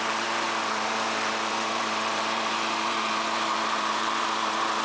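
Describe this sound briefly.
Briggs & Stratton single-cylinder lawnmower engine started with its push-button electric starter.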